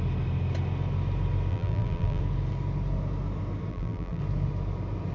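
Semi-truck's diesel engine running steadily, heard from inside the cab, with a single sharp click about half a second in.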